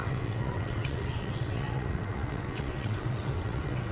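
Low steady room hum with a few faint, light clicks of metal parts being handled as a needle is pushed into a paint spray gun.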